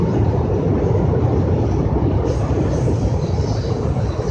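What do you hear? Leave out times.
CN freight train led by an EMD SD70M-2 diesel-electric locomotive.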